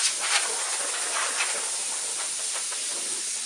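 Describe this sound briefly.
A steady rush of air hissing from a hose worked around inside a cardboard box, with light ticks and rustles of loose polystyrene foam bits.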